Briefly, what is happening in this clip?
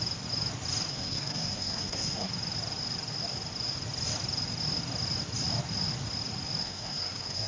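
Crickets chirping in a steady, evenly pulsed rhythm at one high pitch, over a faint low background rumble.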